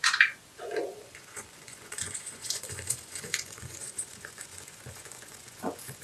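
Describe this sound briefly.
Wood fire crackling in a stove firebox.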